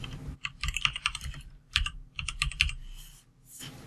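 Computer keyboard typing, faint: a quick run of key clicks from about half a second in until about three seconds in, as a short word of new button text is typed.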